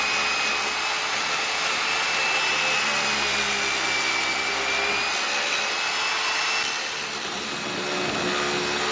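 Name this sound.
disc grinder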